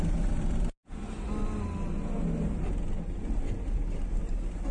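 Engine rumble and road noise inside the cabin of a moving vehicle on a dirt track. The sound drops out for a moment about a second in, then carries on a little quieter.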